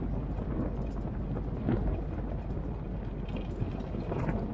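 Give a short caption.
Military-style jeep driving along a dirt track.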